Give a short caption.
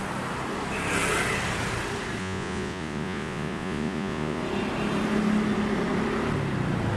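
Street traffic: cars and motorcycles passing on a city street, engine and tyre noise throughout.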